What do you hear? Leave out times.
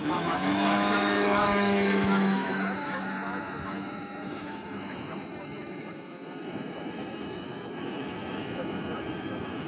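Radio-controlled model aircraft engines.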